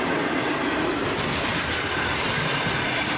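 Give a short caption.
Freight trains passing: a steady rumble of wheels on rails with clickety-clack, and a locomotive horn sounding at times.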